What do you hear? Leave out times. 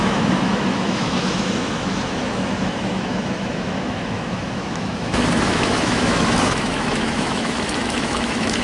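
Street traffic along a tram line.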